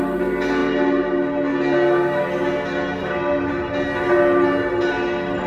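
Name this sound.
church bell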